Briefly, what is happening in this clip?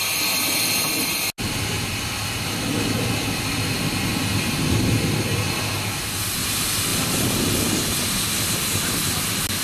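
Steady hiss of steam from the 1897 Soame steam cart's boiler as it is raised in steam.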